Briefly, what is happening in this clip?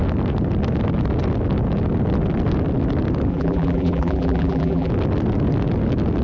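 Steady wind rumble on the microphone of a camera mounted outside on a Dodge Ram 3500 pickup's hood, mixed with the truck's running noise as it drives a gravel dirt road.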